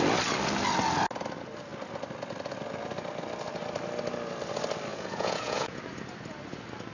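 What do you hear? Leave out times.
Trials motorcycle engines revving in repeated short bursts, pitch rising and falling sharply as the bikes are driven up a steep dirt and rock section.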